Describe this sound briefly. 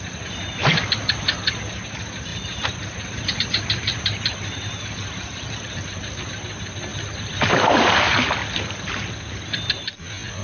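Steady high-pitched insect drone over a rural swamp, broken by scattered sharp clicks and short rapid click series.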